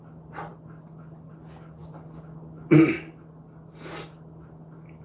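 A Jindo dog sneezing once, sharply, about two and a half seconds in, with a softer huff of breath shortly before and about a second after, over a steady low hum.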